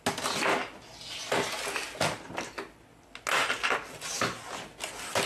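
Hand tools (a desoldering pump, pliers, tweezers) being put down and shifted about on a wooden workbench: a string of irregular clacks and knocks of plastic and metal on wood.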